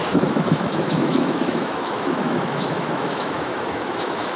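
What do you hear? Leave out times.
Outdoor nature sound: a steady high-pitched insect trill.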